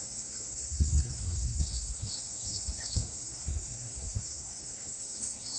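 Steady high-pitched insect chorus, like crickets or cicadas. A few faint short high chirps come in around one and a half to two and a half seconds in and again near the end, and low thumps fall between about a half and four seconds in.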